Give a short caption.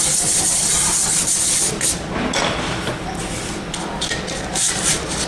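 A metal tractor hydraulic-pump part rubbed by hand on an abrasive sheet over a flat steel plate, lapping its face flat.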